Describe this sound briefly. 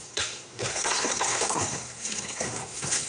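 Firewood being handled: irregular wooden knocks and thuds, some sharp and some dull, with rustling between them.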